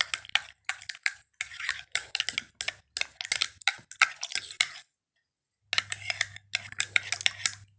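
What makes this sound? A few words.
spoon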